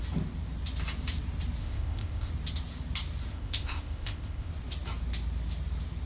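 A cat's paw and claws tapping against mirror glass: light, sharp clicks every half second or so, over a steady low rumble.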